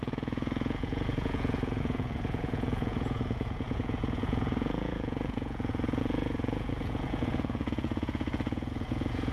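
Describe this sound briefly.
KTM 450 SX dirt bike's single-cylinder four-stroke engine running steadily, heard from the rider's helmet camera, its pitch dipping and rising with the throttle now and then.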